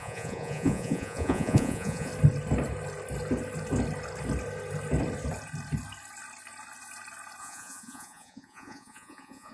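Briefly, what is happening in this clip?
Front-loading washing machine on a wash cycle with shoes in the drum.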